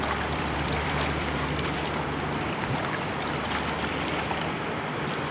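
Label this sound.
boat engine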